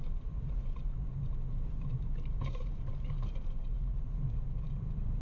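Toyota FJ Cruiser's V6 engine and drivetrain running at a crawl on a dirt trail, heard from inside the cabin as a steady low drone. A few light knocks come about two and a half seconds in.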